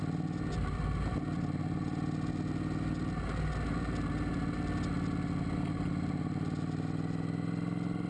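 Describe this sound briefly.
Triumph Speedmaster's parallel-twin engine running under way at city speeds.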